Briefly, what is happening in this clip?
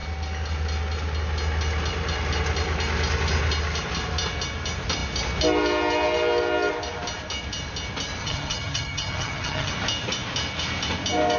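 Diesel locomotive horn sounding the grade-crossing signal as a CSX GP40-2 and GP15-1 pass, in three long blasts with a very short one before the last. Under the horn, the locomotives' EMD diesel engines rumble low. Later the horn gives two shorter blasts while freight cars roll by with a steady clatter of wheels.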